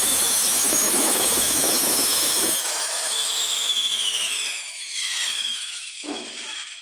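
Handheld electric disc saw cutting through a wooden board. The cut ends about three seconds in, and the motor then winds down with a falling whine. A single knock comes near the end.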